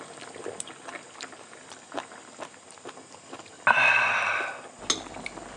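Light clicks and clinks of spoons, chopsticks and bowls at a meal around a pot of hot-pot stew, with a louder noisy burst about a second long about three and a half seconds in.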